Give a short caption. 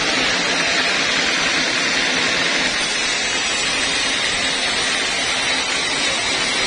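Band sawmill running steadily while its blade cuts through old teak timber on the carriage.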